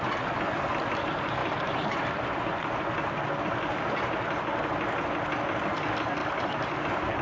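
Antique Huber sawmill running steadily: the belt-driven circular saw, flat drive belts and sawdust blower make a continuous mechanical clatter and hum.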